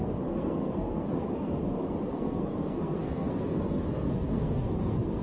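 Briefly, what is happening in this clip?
Ocean surf washing up the sand, a steady rushing noise, with wind buffeting the microphone.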